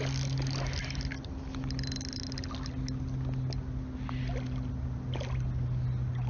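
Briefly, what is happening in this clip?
A steady low mechanical hum, like a distant engine or motor, with scattered faint clicks and ticks over it.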